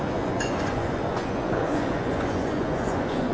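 Steady room noise of a lounge, with a low murmur of background voices and a few light clinks of glassware and tableware.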